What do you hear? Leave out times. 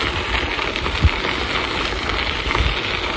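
Bicycle tyres rolling on a gravel path.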